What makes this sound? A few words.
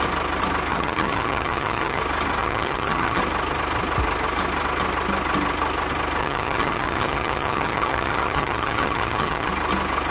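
tractor engine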